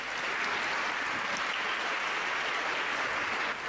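Audience applauding steadily after a talk, dropping off a little near the end.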